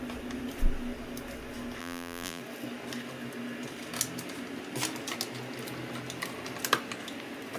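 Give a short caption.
Scattered light clicks and taps.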